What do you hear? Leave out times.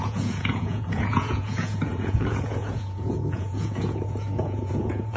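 French bulldogs play-fighting, making short, irregular dog noises as they wrestle and mouth at each other.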